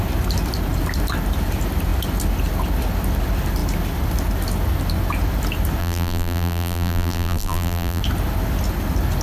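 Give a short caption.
Winter rain dripping: scattered, irregular drops ticking over a steady low background noise.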